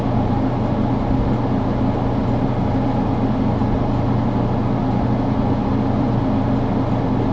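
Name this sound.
weather radio alarm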